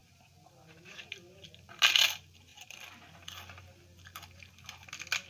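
Crisp papad cracking as it is broken, with one loud crackle about two seconds in and smaller cracks later. Under it are quiet squelching sounds of rice and curry being mixed by hand.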